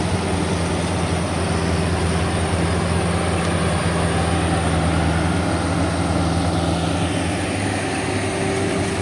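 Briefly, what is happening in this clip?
Rice combine harvesters' diesel engines running steadily while cutting and threshing rice, with the whir of the machinery.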